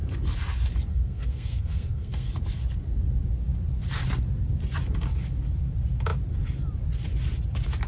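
Paper towel rubbing and rustling against a calculator's plastic case in short, faint, uneven strokes over a steady low hum.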